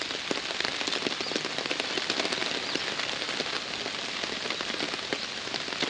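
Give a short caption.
Steady rain falling, a constant patter with many separate drop ticks.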